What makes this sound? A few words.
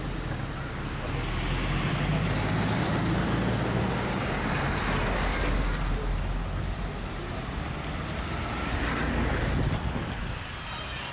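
vehicle engine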